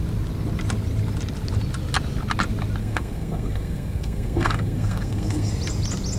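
Scattered light clicks and taps of a caught bass being unhooked and handled, with a steady low hum underneath. Near the end comes a quick run of high chirps.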